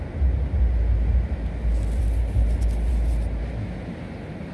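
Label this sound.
microphone rumble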